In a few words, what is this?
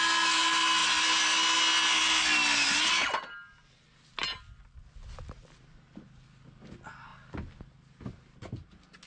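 circular saw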